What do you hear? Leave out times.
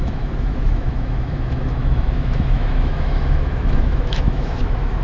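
Pickup truck's engine idling steadily, heard from inside the cab, with road traffic going by.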